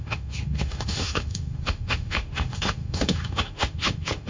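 Paper being distressed by hand: a run of quick, irregular scratchy rustles and taps, faint, with a couple of sharper strokes near the end.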